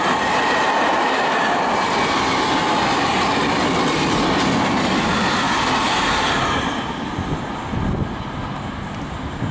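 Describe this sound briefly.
Freight train of open and hopper wagons passing at speed, its wheels running on the rails with a steady high ringing tone over the rumble.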